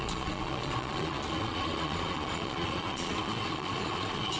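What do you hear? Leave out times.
Metal lathe running with its chuck spinning.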